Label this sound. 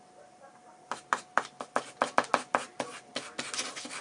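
pen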